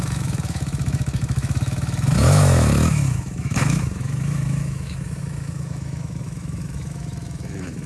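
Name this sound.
motorcycle engine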